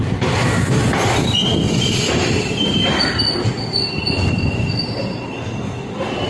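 Passenger train rolling slowly, heard from on board: a steady low rumble with a few sharp clanks. High, thin wheel squeal starts about a second in and fades out near the end.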